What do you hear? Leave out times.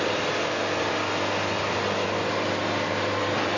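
Band sawmill running under load as its blade cuts along a rainbow poplar log: a steady, loud machine drone with an even pitch.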